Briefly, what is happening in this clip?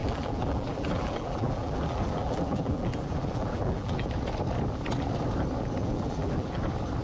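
Wind buffeting the microphone over the steady rumble and rattle of a four-wheeled dog training cart rolling fast on a dirt trail, with scattered clicks from the cart's metal frame.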